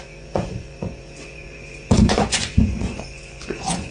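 A cardboard smartphone box being handled and set down on a wooden table: a few faint clicks, then a cluster of louder knocks about two seconds in, with a couple of lighter knocks after.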